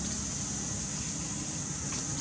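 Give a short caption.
Steady engine-like rumble of motor traffic, with a constant high-pitched hiss above it.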